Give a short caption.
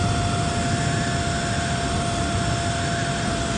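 Sur-Ron electric dirt bike at about 60 mph: heavy wind rush over the microphone with a steady high electric-motor whine on top.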